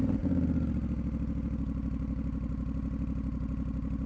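Honda CMX1100 Rebel's 1084 cc parallel-twin engine dropping back from a rev about half a second in, then idling steadily with an even pulsing beat through its exhaust.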